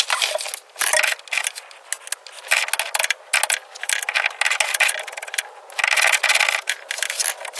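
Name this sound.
hand tools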